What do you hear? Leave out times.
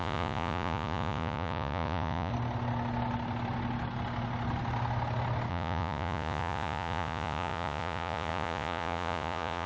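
Cummins ISM 10.8-litre inline-six turbo diesel of a 2008 International TranStar 8600 semi truck idling steadily.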